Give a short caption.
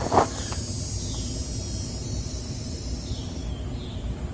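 Steady high chirring of insects under a faint outdoor background.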